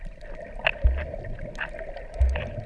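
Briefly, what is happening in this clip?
Underwater sound of shallow reef water picked up by a camera in a waterproof housing: a muffled, steady wash with many scattered short clicks and frequent low thumps.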